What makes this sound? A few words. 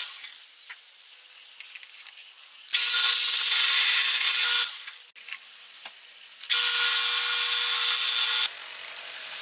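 power tools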